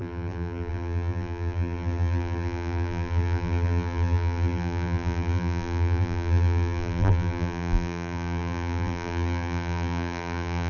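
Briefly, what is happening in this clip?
Jet boat's three Cummins marine diesel engines, driving Hamilton jet pumps, running steadily underway with a deep drone over the rush of water and wind.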